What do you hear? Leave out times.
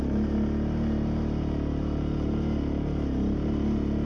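CFMoto CForce 520 ATV's single-cylinder engine running steadily under load as the quad climbs a dirt track.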